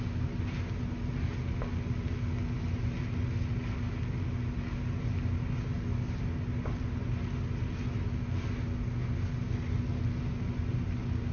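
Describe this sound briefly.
A wooden spatula stirs minced meat and peas in a frying pan over a steady low hum.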